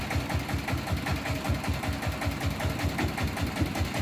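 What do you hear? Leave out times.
Công nông's single-cylinder diesel engine running at idle with a fast, even chugging beat.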